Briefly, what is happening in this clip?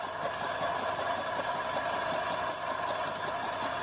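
A powered chaff cutter running steadily as green fodder is fed into it and chopped, its flywheel and blades giving a continuous, even mechanical drone.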